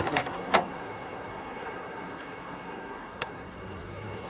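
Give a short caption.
Latch clicks from the 1959 Oldsmobile 98's push-button driver's door being worked open.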